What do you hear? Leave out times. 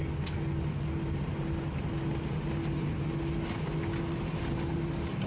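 Cabin noise inside an Airbus A320 rolling out on the runway just after landing, ground spoilers up.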